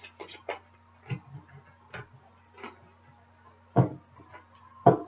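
Tarot cards being shuffled and handled by hand: a run of light, irregular ticks and flicks, with two louder knocks about four and five seconds in as the deck is set against the table.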